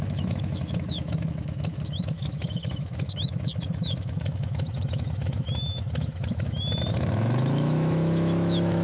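An engine chugging roughly, then revving up about six and a half seconds in and holding a higher, steady pitch. Small birds chirp and whistle throughout.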